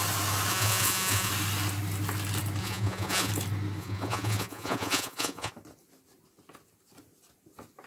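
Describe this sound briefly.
Dry round-grain rice pouring from a plastic packet into a metal pot.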